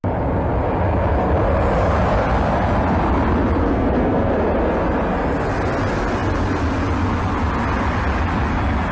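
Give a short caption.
Jet engines of a large military transport aircraft flying low.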